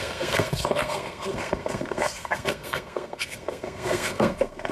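Cardboard packaging being handled: the scraping, rustling and light knocking of a large box being worked open by hand from one end, with a louder knock about four seconds in.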